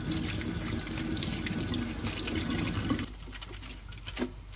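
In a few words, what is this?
water tap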